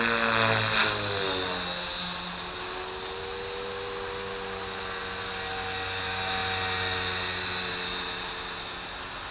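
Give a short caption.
Align T-Rex 450 Pro electric RC helicopter in flight: a steady motor and rotor whine.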